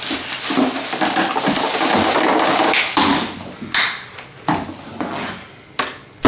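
Handling noise from plastic blister packs of air-hose fittings: scattered light clicks and rustling, with a louder rustle near the end.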